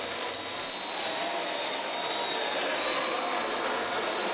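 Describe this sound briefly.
Radio-controlled model helicopter flying close by, its motor and rotors giving a steady high whine that wavers slightly in pitch, echoing in a large hall.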